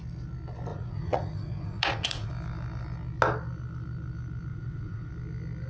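Plastic tubs and lids knocking as they are handled and set down on a sink basin: about five short sharp knocks, two of them close together, over a steady low hum. A faint high tone lingers after the last knock.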